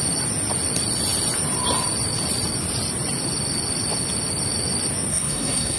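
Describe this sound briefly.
Steady, high-pitched insect chorus of shrill, continuous buzzing over faint outdoor background noise.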